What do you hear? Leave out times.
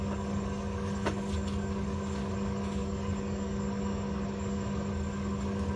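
Steady hum of an airliner cabin, a low drone with a fixed humming tone from the aircraft's ventilation and electrical systems.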